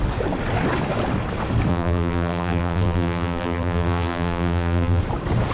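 Wind buffeting the microphone over the splash and wash of choppy sea water against a kayak being paddled, with paddle-stroke splashes about once a second.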